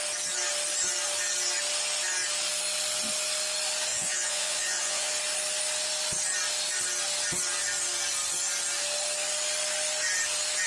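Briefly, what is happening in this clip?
Electric angle grinder running steadily with an abrasive disc against wood: a constant motor whine under a continuous hiss of grinding. A few light knocks fall in it.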